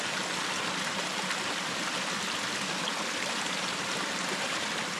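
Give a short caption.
A small mountain stream runs and splashes over rocks in a steady, unbroken rush of water.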